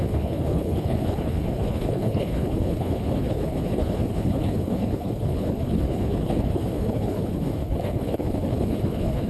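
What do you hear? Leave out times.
Loud, steady wind rumble on the microphone of a camera on a BMW R1200R being ridden at road speed, mixed with the motorcycle's running and road noise.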